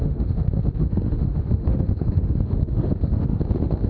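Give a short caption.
Wind buffeting the microphone of a camera on a BMW R1200GS at road speed, with the motorcycle's engine running underneath.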